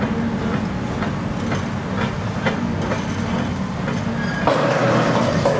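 Hydraulic excavator running steadily while it carries a steel I-beam, with a run of metal clicks about two or three a second. About four and a half seconds in, a louder harsh noise rises over the engine.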